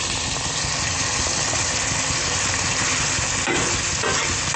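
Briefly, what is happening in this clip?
A flat metal spatula stirring and scraping thick onion gravy in a frying pan while the gravy sizzles and bubbles.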